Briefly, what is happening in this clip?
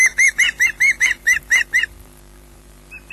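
Ospreys calling.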